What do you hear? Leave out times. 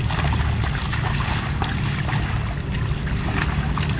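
Water buffalo wading through shallow muddy water, its legs splashing with each step.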